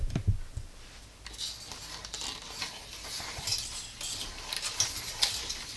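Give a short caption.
Hands winding thin insulated solid wire around a plastic pipe to form a coil: rustling and light clicking of the wire and tape.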